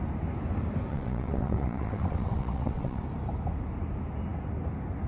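Steady low rumble of three diesel-electric locomotives coupled together and running light, with no train behind them, as they move slowly through the yard toward the microphone.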